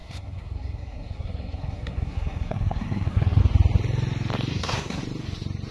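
Leaves and brush rustling as plants are pulled and handled, with a few sharp snaps and a low rumble that swells about 3.5 seconds in.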